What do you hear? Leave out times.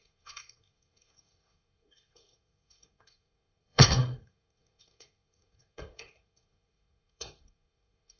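Soft wet squelching and dripping of hands rubbing a thick yogurt-paprika marinade into a raw chicken in a baking tray, broken by three louder knocks and a few smaller ones spread through.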